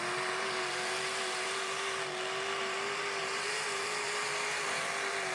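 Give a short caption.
Lifted mud bog truck's engine held at high revs, wide open, as the truck plows through a deep mud pit.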